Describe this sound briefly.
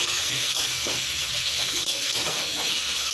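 Chopped onion, garlic, tomato and a bay leaf sizzling in mustard oil in a kadai as a metal spatula stirs them.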